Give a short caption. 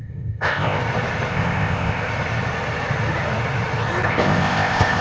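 Engine running steadily.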